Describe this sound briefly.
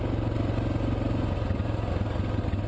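Suzuki DR650's single-cylinder four-stroke engine running under way on a dirt trail. The engine note is steady and loud, swelling a little with the throttle a few times.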